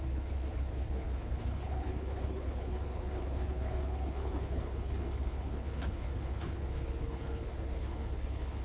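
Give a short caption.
Heavy diesel engines of paving equipment running with a steady low rumble.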